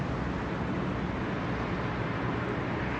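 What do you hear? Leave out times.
Street traffic: cars driving past.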